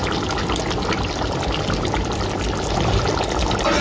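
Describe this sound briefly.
A little water rinsed from a pressure cooker being poured into the mutton curry, a steady wet pouring sound.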